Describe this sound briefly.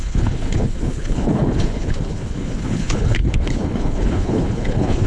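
Mountain bike descending a steep, rough trail at speed: wind buffeting the microphone over the rolling of tyres on dirt, with the bike clattering and knocking over roots and rocks.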